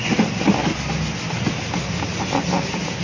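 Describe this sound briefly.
A cloth rubbing toothpaste into scratched car bumper paint, quiet, with a few short sharp clicks.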